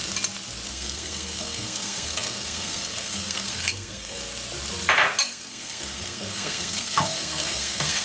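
Black bean and corn mix sizzling in an oiled stainless-steel skillet while tomato sauce is spooned in and a wooden spatula stirs it. A few utensil clicks and scrapes against the pan, the loudest a short ringing clink about five seconds in.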